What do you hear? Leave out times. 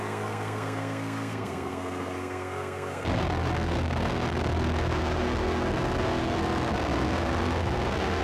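Maserati GranTurismo MC GT4 race car's V8, heard from inside the cockpit while lapping: the engine note climbs and falls again and again as it accelerates through the gears and shifts.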